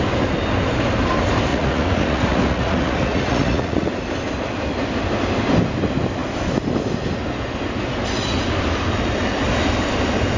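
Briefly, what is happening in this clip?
CSX double-stack container train's cars rolling past, a steady rumble and clatter of steel wheels on the rails.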